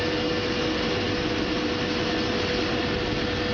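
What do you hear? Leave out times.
Automatic date bubble-washing machine running: a steady machine hum with a constant whine, over an even rush of churning water and air.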